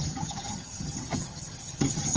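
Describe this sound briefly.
Insects trilling in a steady, shrill, fast-pulsing chorus.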